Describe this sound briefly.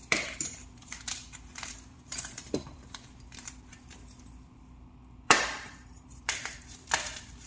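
Plain powder blocks crushed by hand: irregular crunches and crackling crumbles.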